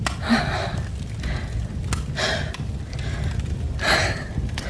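A young woman's heavy, shaky breathing: three audible breaths about two seconds apart, the last the loudest, with faint small clicks between them.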